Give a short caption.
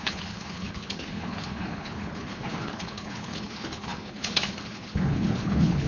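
Steady rain from an intense thunderstorm.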